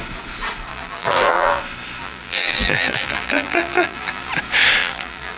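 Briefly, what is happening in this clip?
Akita barking.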